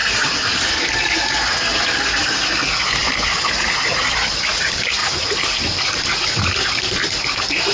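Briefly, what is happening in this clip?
Forest ambience: insects keep up a steady high-pitched drone, with faint trickling water and scattered light knocks and taps.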